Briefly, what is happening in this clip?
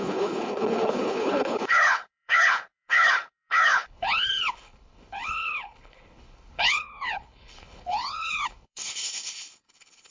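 A run of animal sounds.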